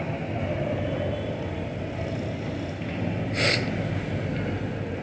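Steady low rumble of outdoor city ambience, with a short hiss a little past halfway through.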